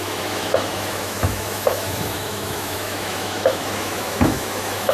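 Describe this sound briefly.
Vacuum cleaner running steadily with a low hum and hiss as its floor head is pushed over a wooden floor.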